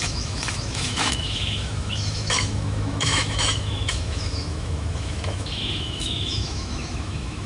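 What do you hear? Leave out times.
Scattered knocks, clacks and scrapes of hand digging in stony soil as a wooden post is set and loose earth is scooped out, with a few sharper knocks standing out. Birds chirp on and off throughout.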